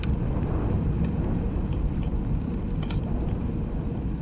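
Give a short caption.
Steady low rumble of wind and rolling noise from travelling along a paved trail.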